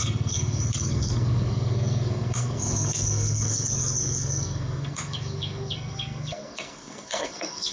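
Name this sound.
soldering gun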